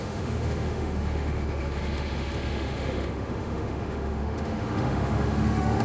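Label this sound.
bus engine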